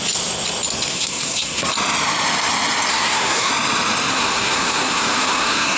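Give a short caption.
A quick run of clicks.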